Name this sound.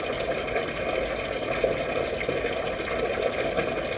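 hum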